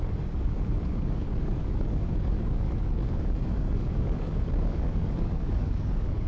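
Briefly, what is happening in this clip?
Kawasaki ZX-14R's inline-four engine running at road speed.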